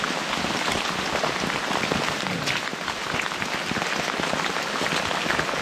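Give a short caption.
Steady freezing rain falling through the forest.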